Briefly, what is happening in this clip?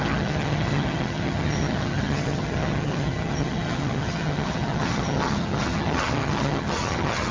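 Freight train's container cars rolling past close by: a steady rumble of steel wheels on rail.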